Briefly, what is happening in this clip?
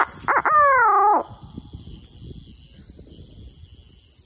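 Duct-taped wooden tube owl hooter blown in three phrases.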